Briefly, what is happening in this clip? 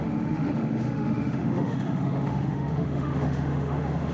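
Steady running noise inside a KiHa 110-series diesel railcar under way: a continuous low diesel engine drone over rail and wheel noise.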